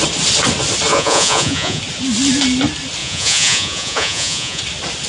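Ladle clinking against the metal batter pot and clay pan, and pitha batter hissing as it is poured into the hot clay mould, about three and a half seconds in. A short wavering animal call sounds about two and a half seconds in.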